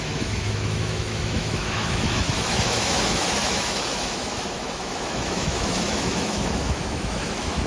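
Istobal M'Start rollover car wash brushes spinning and scrubbing a wet car, a steady rushing swish of soaked bristles and water, over a low steady hum from the machine.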